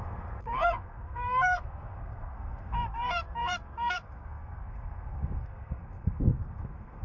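Loud, close Canada goose honks: two single honks, then a quick run of four. A steady wind rumble on the microphone runs underneath, with a few low thumps near the end.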